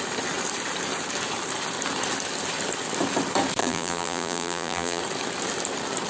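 Chilli chicken in a cornflour-thickened sauce sizzling and bubbling steadily in a frying pan over high flame, the liquid reducing and thickening. A wooden spatula stirring against the pan gives a few clicks about halfway through.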